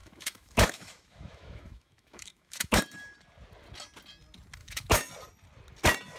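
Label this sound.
shotgun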